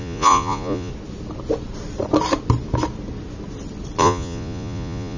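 Small objects being handled and set down on a work table: two sharp knocks, about half a second in and again near the middle-to-end, with a run of lighter clicks and taps between them.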